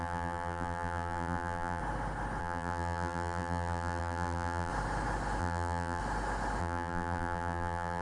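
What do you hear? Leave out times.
Class 97/3 (ex-Class 37) diesel locomotive's English Electric V12 engine running at low power as it creeps through the station.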